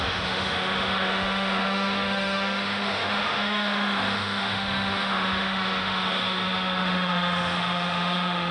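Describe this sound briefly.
Ford tractor's diesel engine under full load pulling a weight-transfer sled.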